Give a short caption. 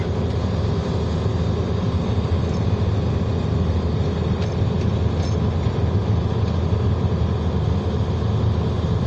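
Caterpillar mini excavator's diesel engine running steadily while its boom and bucket dig.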